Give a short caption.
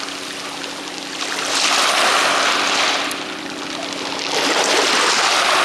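Sea waves washing over a pebble beach.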